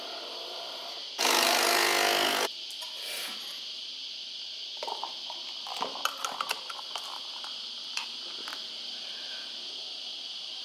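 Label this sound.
coffee machine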